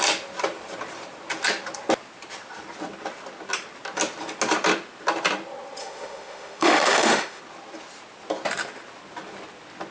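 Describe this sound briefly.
Scattered clicks and taps of a laptop motherboard and plastic case parts being handled and pried during disassembly.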